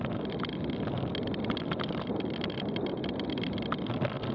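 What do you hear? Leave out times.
Ride noise picked up by a bicycle-mounted action camera: a steady rumble of road and wind noise, broken by many small clicks and knocks as the bike and camera mount jolt over the road surface.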